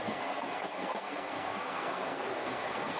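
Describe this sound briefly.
Passenger train coaches running at speed, heard from the open gangway between two cars: a continuous rumble of wheels on rails with irregular clatter and knocks over the track.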